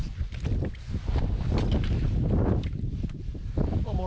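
Wind buffeting the microphone, a loud low rumble throughout, with a few short rustles mixed in.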